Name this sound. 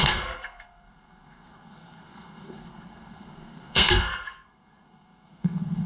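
air rifle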